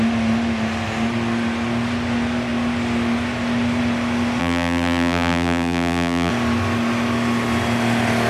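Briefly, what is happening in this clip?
Diesel garden pulling tractor's engine running hard at a steady high pitch under full load as it drags a weight-transfer sled.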